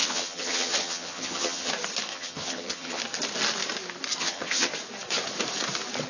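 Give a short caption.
Newspaper rustling and crinkling under puppies' paws as they walk and nose about on it, with many small sharp clicks and scuffs throughout.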